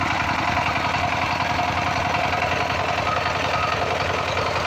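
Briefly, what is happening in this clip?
Kirloskar Mega T15 power tiller's single-cylinder diesel engine running with a steady knocking beat.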